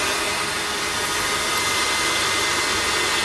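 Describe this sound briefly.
KitchenAid stand mixer running steadily with its whisk attachment, whipping egg whites for a meringue: an even motor whir with a faint steady whine.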